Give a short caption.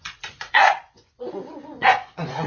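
Shetland sheepdog barking sharply several times.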